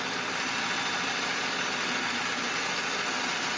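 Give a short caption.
Milling machine cutting across the flange face of an old cast-iron turbo manifold, spindle and cutter running steadily as the table feeds the part along. The pass is facing the warped flange flat.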